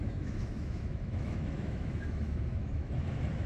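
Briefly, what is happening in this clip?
Double-stack intermodal freight train rolling past at close range: a steady, loud rumble of container well cars, with repeated clicks of wheels over rail joints.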